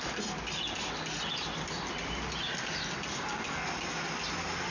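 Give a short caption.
Trigger spray bottle spritzing a liquid mixture onto a plant's leaves.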